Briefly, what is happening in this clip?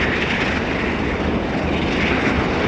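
Airbus A220-300's Pratt & Whitney PW1500G geared turbofan engines running at taxi power.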